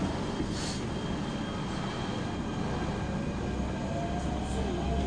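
MTR K-Train pulling away from a station, heard from inside the car: a steady rumble, a brief hiss about a second in, and a faint motor whine that slowly rises in pitch as the train gathers speed.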